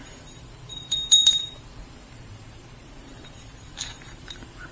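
Small souvenir hanging bell, hung beneath a metal horseshoe, rung lightly by hand: a quick cluster of faint, high, clear dings about a second in, then a couple of fainter ones near four seconds.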